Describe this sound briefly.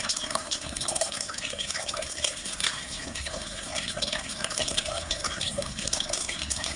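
Aquarium water trickling and bubbling steadily, a dense, even stream of small drips and bubble pops.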